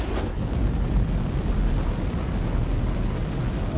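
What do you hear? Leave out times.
Steady, deep rumble of a spacecraft's engines as it comes down to land.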